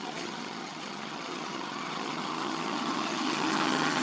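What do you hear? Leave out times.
A motor vehicle passing in the background.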